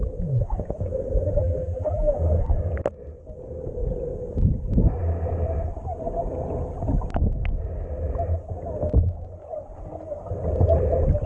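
Water heard through a camera held underwater: a muffled low rumble with gurgling and a wavering hum, broken by a few sharp clicks and knocks.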